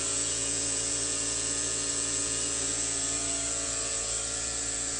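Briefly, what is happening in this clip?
Air compressor running steadily while compressed air hisses through a venturi vacuum adapter, pulling a vacuum on a car's cooling system as the gauge climbs toward about −22 inHg. The motor's hum holds steady throughout, with a strong high-pitched air hiss over it.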